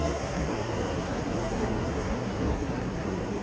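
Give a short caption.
Sea surf breaking and washing over shore rocks.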